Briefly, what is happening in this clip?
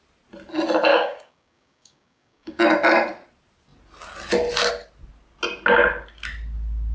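A chef's knife dicing green bell pepper on a wooden cutting board, knocking on the wood with each stroke.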